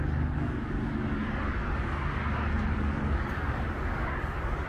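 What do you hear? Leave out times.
Steady low rumble of road traffic.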